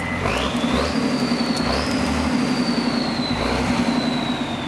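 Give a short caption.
M35A2 deuce-and-a-half's turbocharged multifuel straight-six running steadily with a constant high whistle.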